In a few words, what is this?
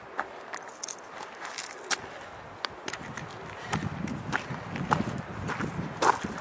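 footsteps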